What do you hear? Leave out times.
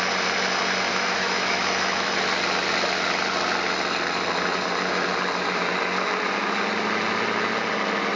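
Off-road 4x4 engine running steadily.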